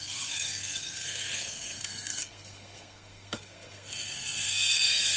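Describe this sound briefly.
Steel knife blade scraped in strokes across an abrasive surface during sharpening.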